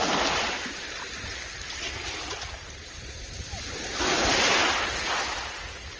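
Small waves washing in over a stony shore in shallow water: one wash at the start and another about four seconds in, over a low wind rumble on the microphone.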